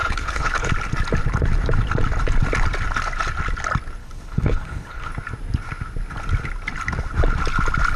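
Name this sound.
sieve washing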